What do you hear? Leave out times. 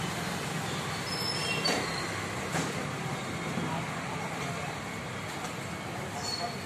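Street traffic: a vehicle passes.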